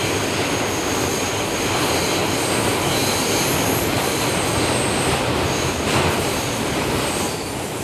Soundscapes > Urban
Riding inside NYC train
Inside a Church Av bound G train. Recorded using a Zoom H4n Pro.